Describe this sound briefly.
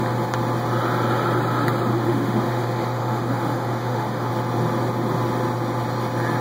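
Steady low electrical hum over a faint hiss: room tone as picked up by the phone's microphone.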